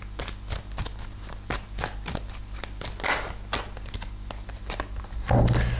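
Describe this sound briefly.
A deck of cards being hand-shuffled.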